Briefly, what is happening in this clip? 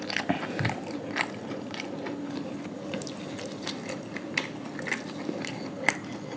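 Close-up eating sounds of two people eating flaky paratha and chicken curry by hand: chewing and mouth noises, with many short sharp clicks scattered throughout.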